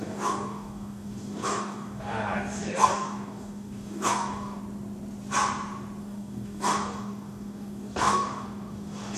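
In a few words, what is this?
hopping person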